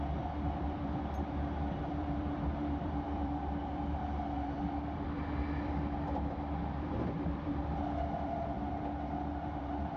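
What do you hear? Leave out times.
E231-series electric commuter train standing still, giving off a steady mechanical hum with one constant low tone and no change in pitch.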